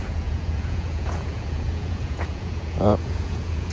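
Steady low rumble of street traffic, with a man's short "uh" about three seconds in.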